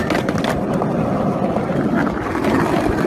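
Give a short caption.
Skateboard wheels rolling on concrete.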